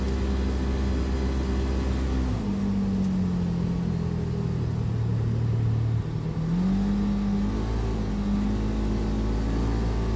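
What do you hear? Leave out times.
Vehicle engine running under way.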